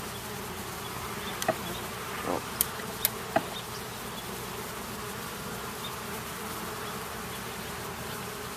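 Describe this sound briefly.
Honeybees buzzing steadily around a wooden hive.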